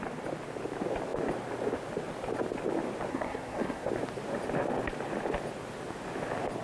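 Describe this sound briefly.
Rifle fire: many quick, irregular shots in rapid bursts, fairly faint, from soldiers' rifles firing live rounds.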